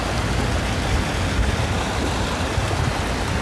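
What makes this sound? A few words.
waterfall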